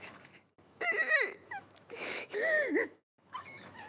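A man crying in exaggerated, wailing sobs: two long cries that rise and fall in pitch, after a fainter whimper at the start.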